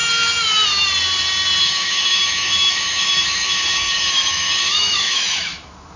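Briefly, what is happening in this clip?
CADA micro-motor whining steadily as it drives the LEGO truck's fake engine through its gears.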